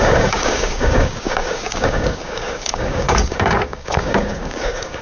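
Boots crunching and sliding through dry leaves, sticks and brush down a steep slope, with irregular snaps and knocks of twigs and branches.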